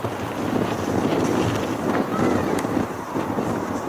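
Wind gusting on the microphone over the low, steady rumble of an Airbus A350-941's Rolls-Royce Trent XWB engines on final approach.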